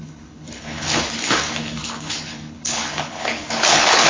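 Handling noise of a gold metal chain bag strap: light clinks and rustling as it is moved and set down, with a louder rustle near the end.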